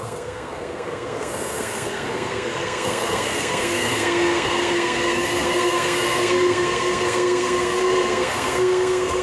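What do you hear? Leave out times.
Seibu 6000-series electric commuter train passing close by: a rumble that builds and holds, wheels clicking over rail joints, and a whine that rises slowly in pitch.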